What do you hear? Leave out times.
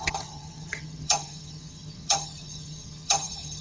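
Countdown clock ticking.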